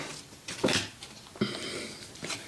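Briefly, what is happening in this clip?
Light clicks and taps of thin plastic seed-tray containers being handled on a table.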